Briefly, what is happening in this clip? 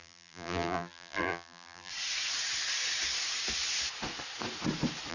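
Kitchen prep sounds in short takes: a metal spoon clinking and scraping in a glass mixing bowl as diced potatoes and chicken pieces are seasoned and stirred.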